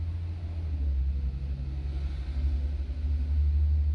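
A motor running with a steady low rumble and a faint steady hum above it.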